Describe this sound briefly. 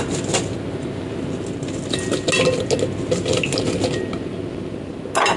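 Diced sweet potato tumbling from a glass bowl into a rice cooker's inner pot of rice and water, a few small clattering bursts.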